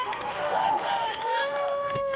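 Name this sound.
crowd shouting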